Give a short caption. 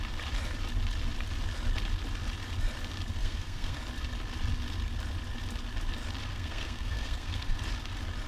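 Wind buffeting a mountain bike's camera microphone as a deep, constant rumble, over the crackle of knobby tyres rolling on a dusty dirt track.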